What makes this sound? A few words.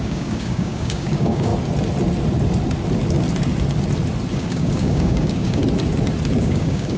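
thunder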